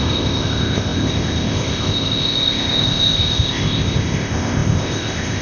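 Steady low outdoor background rumble, with a thin, high, steady whistling tone held for about the first four seconds and a brief one near the end.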